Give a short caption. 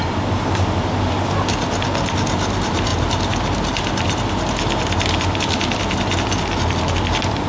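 Hard cheese being grated over a plate of risotto.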